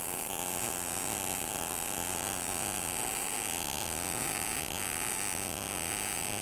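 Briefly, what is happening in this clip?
MIG welding arc from an ESAB Rebel 235 running a downhill root pass in a groove at 230 inches per minute wire feed in sMIG mode, about 18 volts and 110 amps. It is a steady, unbroken crackling hiss: a tight, crisp arc that never sputters.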